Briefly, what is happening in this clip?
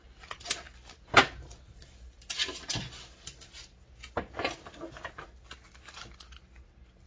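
Irregular rustles and sharp clicks of small objects being handled on a surface.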